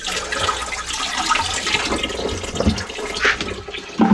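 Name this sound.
toilet flush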